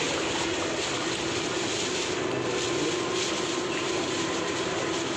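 Thin plastic carry bag rustling and crinkling as it is handled around a boxed cake, over a steady background hum. A brief high tone sounds near the end.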